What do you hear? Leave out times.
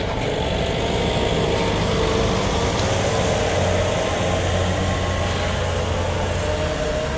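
Forklift engine running and revving as it lifts a pallet off the trailer bed and drives away.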